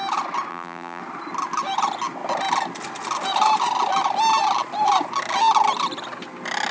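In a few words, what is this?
sandhill crane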